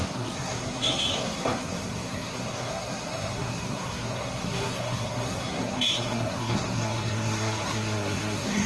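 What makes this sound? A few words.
truck engine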